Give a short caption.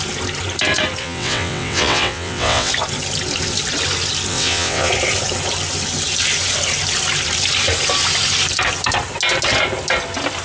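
Tap water running and splashing onto a metal grill drip pan in a stainless-steel sink.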